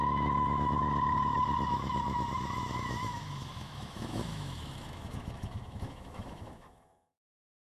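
An Austin-Healey 'Bugeye' Sprite driving past and away, its sound fading over several seconds, with a steady high whine that dies out about three seconds in. The sound cuts off suddenly about seven seconds in.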